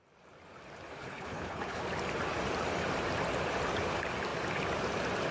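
Steady rush of water with small scattered pops, fading in over about the first two seconds.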